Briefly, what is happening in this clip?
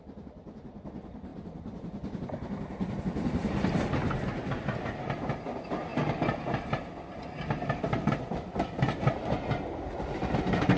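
Steam train passing at high speed: a rising rush as it approaches.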